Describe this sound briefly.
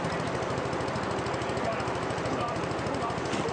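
Small engine running steadily at one constant speed throughout.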